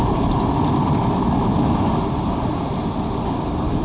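Steady low rumble of background noise, with no distinct events standing out.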